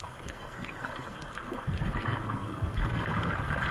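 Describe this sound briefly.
Scuba breathing through a regulator, heard underwater.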